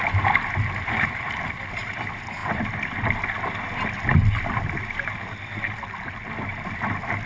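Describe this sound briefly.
Water rushing along the hull of a 29er sailing skiff moving at speed, with wind buffeting the deck-mounted camera's microphone.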